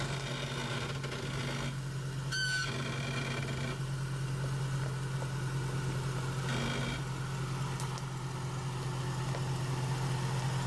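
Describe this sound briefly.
Jeep Cherokee XJ engine running slow and steady in four-low as it crawls over rocks, with a few knocks from the tires and suspension on stone.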